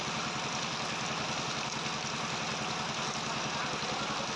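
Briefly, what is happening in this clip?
Heavy rain pouring steadily, with an engine idling underneath in a fast, even low beat.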